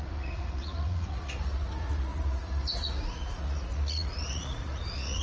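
Birds chirping in short rising calls, most of them from about halfway through, over a steady low rumble.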